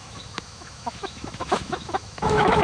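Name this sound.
chicken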